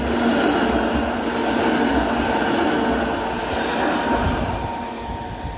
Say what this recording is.
Soundscapes > Urban
ratikka12 copy
traffic, tram, vehicle